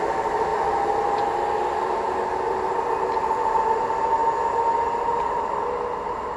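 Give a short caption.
Electric multiple-unit passenger train running away along the line.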